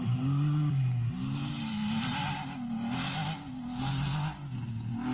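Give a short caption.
Off-road race buggy engines revving hard, the pitch climbing and dropping again and again as the cars accelerate, shift and back off through the course, one car after another.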